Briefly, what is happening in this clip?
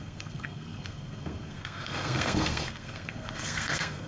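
Handling noise as an antenna is screwed into a handheld plastic RC transmitter.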